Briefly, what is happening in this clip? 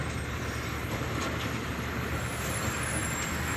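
Moving truck heard from inside the cab: a steady engine hum under road and wind noise.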